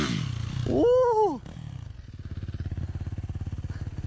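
A dirt bike revs away through a berm, a loud shout of "woo" comes about a second in, and then a two-stroke Yamaha YZ250X sits idling close by with a fast, even putter.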